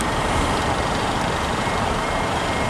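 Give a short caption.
Class 150 Sprinter diesel multiple unit rolling slowly into the platform, its underfloor diesel engine running steadily.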